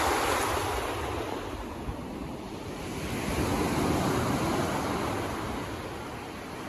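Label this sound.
ocean waves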